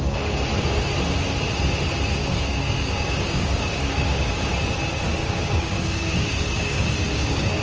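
Jet airliner in flight: steady turbofan engine noise with a faint steady high whine.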